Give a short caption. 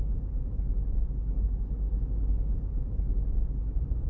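A car driving along a road: a steady low rumble of engine and tyre noise.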